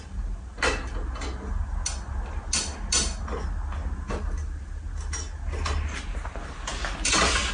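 Scattered small clicks and knocks of hard parts being handled and unfastened on a motorcycle's front end, as a plate of a frame-measuring laser tool is removed. Several sharp clicks come a second or so apart, a couple of louder ones near the end, over a faint low hum.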